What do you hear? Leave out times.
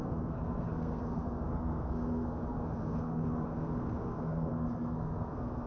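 Old Town ePDL kayak's electric drive motor running with a steady hum, its pitch wavering slightly.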